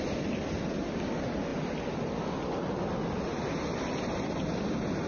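Black Sea surf: small waves breaking and washing up over a sandy beach as a steady wash of noise.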